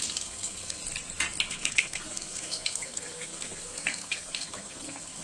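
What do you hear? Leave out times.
Besan-battered bread pakoras deep-frying in hot oil, a steady sizzle full of small, quick crackles and pops.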